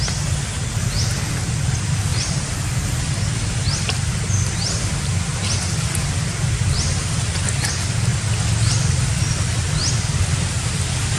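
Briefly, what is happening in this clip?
Outdoor ambience.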